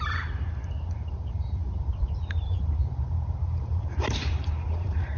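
A golf club strikes a golf ball once: a single sharp crack about four seconds in, over a low outdoor rumble.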